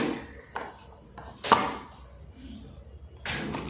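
A solid glass crystal block being handled and set down on a hard surface: one sharp knock a little before halfway, with lighter taps around a second in and near the end.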